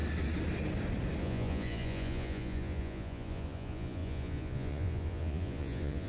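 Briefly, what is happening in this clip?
Freight cars of a long mixed train rolling past: a loud, steady rumble of steel wheels on rail with clatter over the joints, swelling and easing as cars go by, and a thin wheel squeal now and then.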